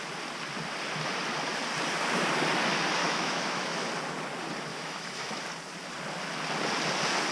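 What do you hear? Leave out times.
Small waves breaking and washing up a sandy beach.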